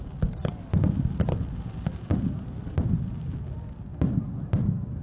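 Aerial firework shells made by Haga Kako bursting in a string of sharp booms, roughly one a second, each trailing off in an echo, with fainter pops between. The last burst comes about a second before the end.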